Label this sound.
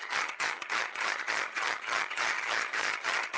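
applause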